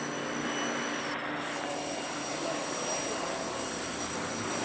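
Steady roar of city street noise, like traffic, with no clear events. A faint, steady high-pitched whine runs through it.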